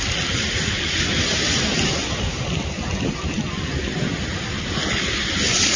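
Wind buffeting a phone's microphone as a steady, fluttering low rumble, mixed with the hiss of surf.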